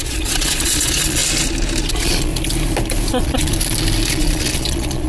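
Steady low hum of a car idling, heard from inside the cabin, with a few short clicks.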